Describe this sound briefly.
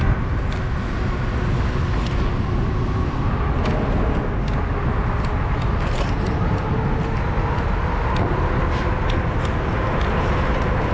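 Steady wind buffeting and road rumble picked up by a camera mounted on a moving bicycle's handlebars, with a faint whine that slowly rises and falls in pitch and occasional light rattles over bumps.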